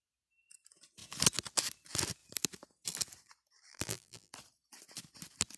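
Bamboo being split and shaved into strips with a knife: a quick run of sharp cracks and scrapes starting about a second in, with a short lull before more.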